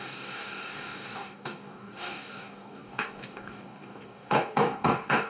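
A person tasting food: two soft, breathy exhales while chewing, then a quick run of about seven short, sharp sounds roughly five a second near the end.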